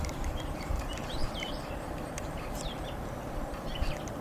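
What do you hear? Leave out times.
Shimano Stradic CI4+ spinning reel being cranked to retrieve a topwater frog lure, over scattered high chirping of frogs from the pond.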